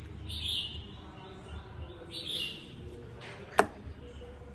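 Steady low background hum with a few short high chirps, and one sharp click just before the sauce cup is lifted, about four seconds in.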